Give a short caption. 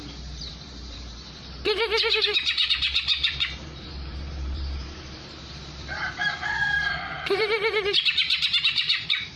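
Caged greater green leafbird (cucak hijau) calling.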